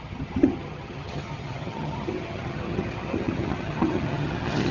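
Automatic bottle packing machine running steadily, with scattered light knocks of plastic bottles moving through it and a brief hiss of compressed air near the end.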